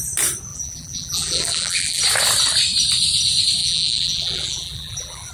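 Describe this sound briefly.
Forest birds and insects.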